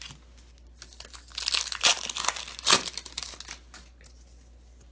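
Wrapper of a 2016 Donruss football card pack torn open and crinkled by hand: a cluster of crackling rustles from about one and a half seconds in to about three and a half seconds, with the sharpest tear near three seconds.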